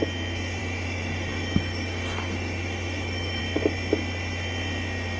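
Steady low electrical hum with faint high steady tones, broken by a few soft clicks as the monitor's front-panel buttons are pressed, one near one and a half seconds in and a quick cluster of three about three and a half seconds in.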